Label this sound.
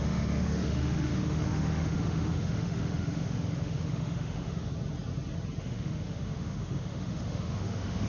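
vehicle engine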